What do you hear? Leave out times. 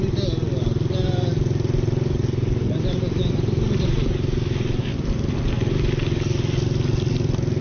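Small motorcycle engine running steadily at low speed close ahead, heard from a bicycle's handlebar camera over a constant rumble of wind and road noise.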